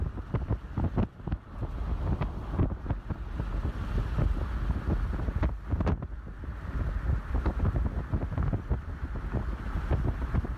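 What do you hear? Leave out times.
Strong wind buffeting the microphone in irregular gusts, a heavy low rumble with frequent sudden surges.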